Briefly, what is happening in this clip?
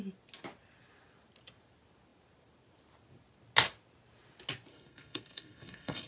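Deco mesh rustling and crinkling as hands handle and tie folded mesh petals onto a wreath form, with scattered sharp clicks and taps.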